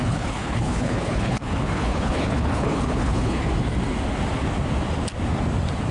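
Wind buffeting the microphone over the steady noise of street traffic. The sound drops out for an instant twice.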